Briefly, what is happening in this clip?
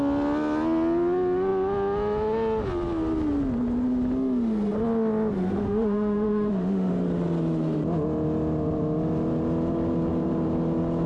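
A 600cc micro sprint's motorcycle engine racing on a dirt oval, heard close.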